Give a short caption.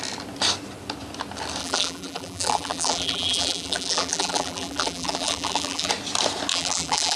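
Hands handling cardboard toy-car boxes and their packaging on a table.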